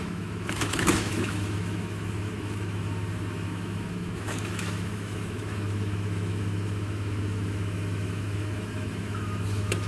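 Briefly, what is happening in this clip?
Tracked hydraulic excavator's diesel engine running steadily while it tears into a wooden barn, with bursts of cracking and crashing wood.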